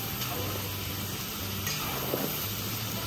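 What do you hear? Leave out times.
Oxtail pieces sizzling steadily as they fry in a large pot, with a few faint pops.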